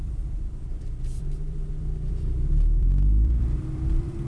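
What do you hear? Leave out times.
Low, steady rumble of car engine and road noise heard inside a car's cabin.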